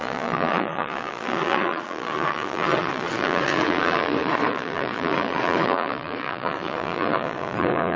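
Jet aircraft flying overhead, its engine noise a loud, steady rush.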